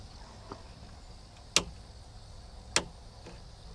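Two short, sharp clicks about a second and a quarter apart, with a fainter click before them, over a faint low rumble.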